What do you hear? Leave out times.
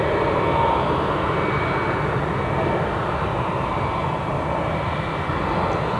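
Airbus A321-231's two IAE V2500 turbofans running at taxi power: a steady jet rumble with a thin high whine that sinks slightly in pitch.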